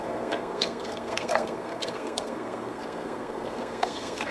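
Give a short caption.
Sticky slime being pressed and stretched as a blown bubble of clear blue putty, giving scattered soft clicks and small crackles over a steady faint hiss.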